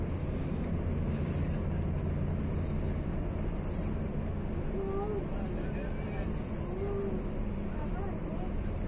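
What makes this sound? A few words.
bus engine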